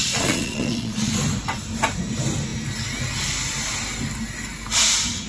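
Cordless drill boring through a thin sheet-metal panel: the motor runs and the bit grinds in rough hissing bursts, the loudest about four and a half seconds in. There are a couple of sharp clicks around one and a half seconds in.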